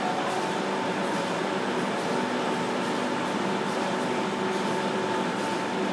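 HDL-A400 three-side-sealing plastic bag making machine running: a steady mechanical noise with a held whine near 1 kHz and a lower hum.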